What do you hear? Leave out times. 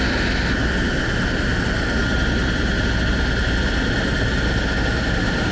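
Wheel repair lathe cutting a wheel: a steady high machine whine over a low rumble, its pitch shifting slightly as the cut goes on.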